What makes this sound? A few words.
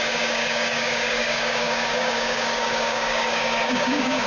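hair dryer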